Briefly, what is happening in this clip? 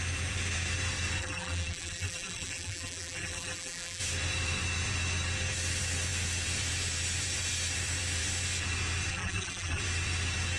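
Abrasive blasting in a media blasting cabinet: a continuous hiss of compressed air and grit from the blast gun stripping paint off a lamp casing, over a constant low hum.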